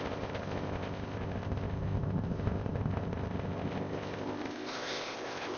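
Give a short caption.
Onboard sound of a Peugeot race car at speed: the engine running under load mixed with heavy wind rush on the microphone.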